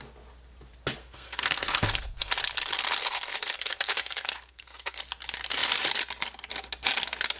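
Thin plastic parts bag crinkling as hands work a pedal pad out of it. The crinkling starts about half a second in, with a short lull midway.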